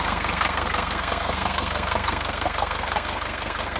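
Volvo 55 hp inboard marine diesel engine idling steadily and evenly just after a cold start, with no throttle and no hesitation, heard up close in its open engine compartment.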